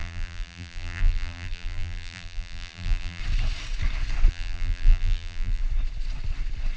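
Low wind buffeting on the microphone and the rumble of a mountain bike rolling over a leaf-covered dirt trail, with a few sharp clicks and rattles from the bike. It starts abruptly after a brief moment of silence.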